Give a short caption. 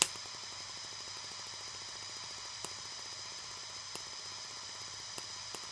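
Smoke generator of a Märklin Union Pacific Mikado model steam locomotive running with a faint steady hiss while the engine stands still.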